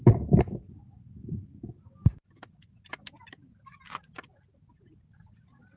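Metal clinks and knocks from a long socket wrench being fitted to the bolts of a scooter's CVT cover and turned, with a few heavy knocks about half a second in and then scattered sharp ticks. The engine is not running.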